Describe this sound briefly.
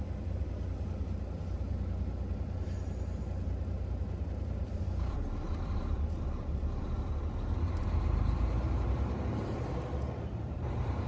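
Semi-truck diesel engine and road noise heard inside the cab while driving.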